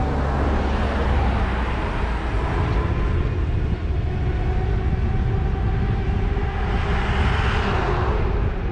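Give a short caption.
Wind rumbling on the microphone of a moving e-bike, under a steady whine from the bike's motor.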